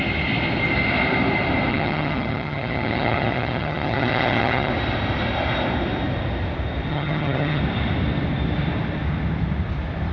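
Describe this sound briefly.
Boeing 747-400 freighter's four jet engines at takeoff power during its takeoff roll.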